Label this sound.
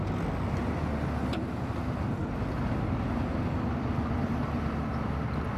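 bulldozer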